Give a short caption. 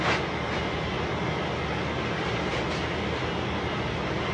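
A steady, even rushing noise from a running machine holds throughout, with a few brief knocks scattered through it.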